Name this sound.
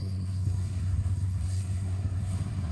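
freight train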